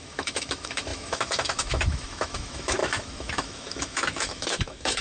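Close-up handling noise of a hand line and freshly caught fish on a boat: irregular clicks, taps and rustles, with a low thump about one and a half seconds in and a sharp click near the end that is the loudest.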